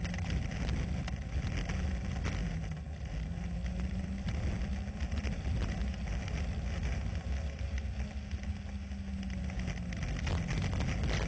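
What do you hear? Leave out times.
Four-cylinder dirt-track race car engine heard from inside the car at race speed.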